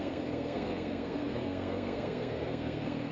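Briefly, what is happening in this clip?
Honda 450 dirt bike's single-cylinder four-stroke engine at race pace, its pitch rising and falling again and again as the throttle opens and closes and the gears change.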